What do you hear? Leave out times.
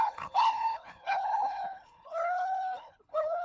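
Husky puppies howling.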